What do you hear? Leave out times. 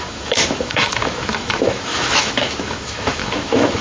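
Clear plastic case knocking and scraping on a wooden floor as a cat pushes her head and paws into it, with irregular light clicks and knocks.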